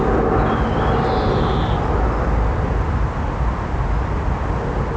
The road beside the old abandoned ice factory is now part of a cycle route, so people on bikes, rollerblades and scooters pass by heard against the constant background of traffic that dominates the area. There is a distant chaffinch singing. A plane and electric-car co-incide towards the end of the recording, the aircraft totally drowning out the sound of the car.
Praha, Česko, 14 June 2022